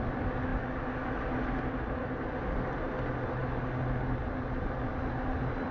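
Wind rush and road noise while riding a Nakto F6 electric fat bike at steady cruising speed on throttle alone, not pedalling. A steady low hum runs under the noise.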